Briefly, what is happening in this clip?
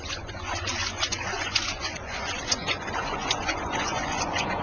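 Water splashing and dripping in a small inflatable paddling pool as a hand scoops and pours water, with many small sharp splashes.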